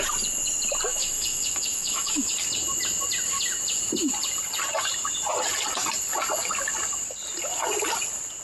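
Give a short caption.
Riverside ambience: a steady high drone of insects with scattered bird chirps.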